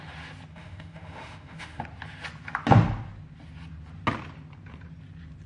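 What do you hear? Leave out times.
Scattered knocks and thuds of kitchen things being handled and set down on a counter.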